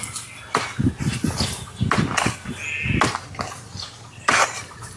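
A long-handled hoe chopping into the ground while digging a hole: about five sharp strikes, roughly one a second, with soft scraping of soil between them.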